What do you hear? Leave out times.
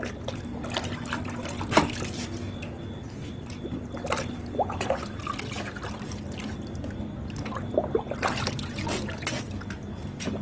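A Bhotia dog splashing water in a plastic tub with its paw and muzzle.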